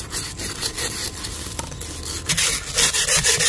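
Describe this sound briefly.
Small hand wire brush scrubbing stripper-softened old paint off a vintage Eveready lantern's metal top cap in rapid back-and-forth strokes. Quieter scattered handling sounds come first.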